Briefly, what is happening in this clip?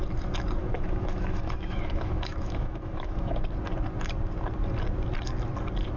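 Close-miked chewing and biting of a soft, crumb-coated roll: wet mouth smacks and many small clicks, over a steady low hum.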